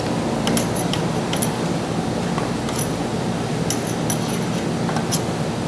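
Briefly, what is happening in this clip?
Steel open-end wrenches clinking against a nut and bolt while a threaded linkage part is held and unscrewed: scattered sharp metallic clicks, each with a short high ring, over a steady low hum.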